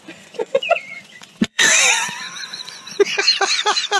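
Rubber squeaky dog toy squeaking as a corgi grabs and chews it. There is a loud sudden squeal about two seconds in, then a quick run of short, same-pitched squeaks, several a second, near the end.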